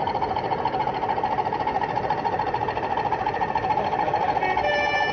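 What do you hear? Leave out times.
Model diesel locomotive hauling hopper wagons along the layout's track: a steady, fast rattling hum.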